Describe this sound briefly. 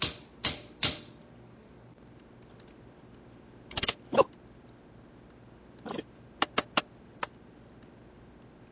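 A hammer striking a 14 mm socket, driving the brake-pedal pivot seal into its tight bore in the powder-coated frame.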